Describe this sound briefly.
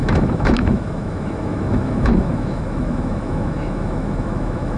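Car driving, with a steady low road and engine rumble. A few sharp clicks and knocks break through it.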